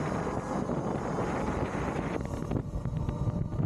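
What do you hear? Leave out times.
Wind buffeting the camera microphone while riding a Talaria Sting MX4 electric dirt bike at road speed: a steady, loud rumble.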